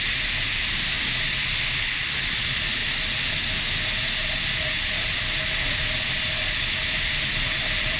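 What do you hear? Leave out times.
Steady wind rush over the microphone of a Suzuki DR-Z dual-sport motorcycle riding at road speed on pavement, with the running gear low underneath.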